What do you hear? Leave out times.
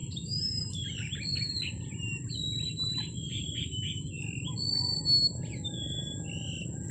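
Birds singing, a continuous run of short whistled notes and chirps, over a steady low background rumble and a faint steady high tone.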